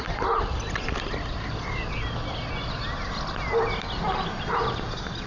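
Outdoor ambience with a few faint, short distant calls and small chirps over a steady background, and a few sharp clicks.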